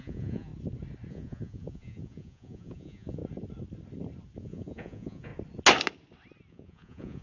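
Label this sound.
rifle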